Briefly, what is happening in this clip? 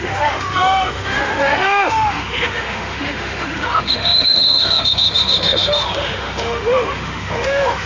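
Voices of players and spectators on the sideline, overlapping and indistinct.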